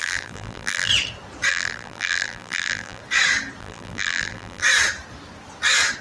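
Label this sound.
crow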